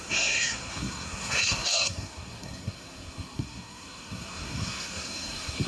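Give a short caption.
Cats meowing.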